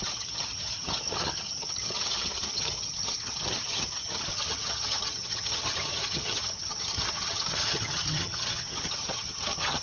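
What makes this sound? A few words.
aluminium foil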